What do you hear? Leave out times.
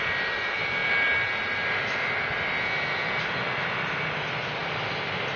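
McDonnell Douglas MD-83 airliner's rear-mounted Pratt & Whitney JT8D turbofans running at taxi power.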